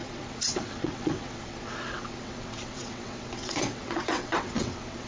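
Chopsticks clicking and scraping against an electric grill pan while picking up leftover food: a few sharp clicks in the first second and a half, then another run of soft clicks around four seconds in, over a low steady hum.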